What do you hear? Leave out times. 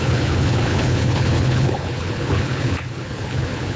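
Shredded bamboo shoots sizzling in a hot wok as a metal spatula stirs and tosses them, with scattered clicks and scrapes of the spatula against the wok.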